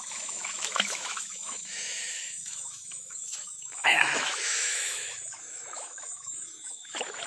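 Shallow river water splashing and swishing as a person wades and works a fishing net in it, with a louder splash about four seconds in as the net drops into the water.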